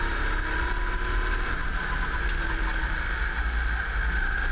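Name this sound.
kart engine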